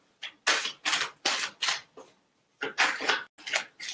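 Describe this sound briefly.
A deck of oracle cards being shuffled by hand: a quick, irregular run of short card flicks and taps.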